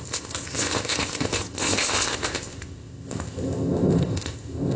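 Thin clear plastic packaging bag crinkling and crackling as it is handled around a squishy toy, in quick irregular crackles with a brief lull about three seconds in.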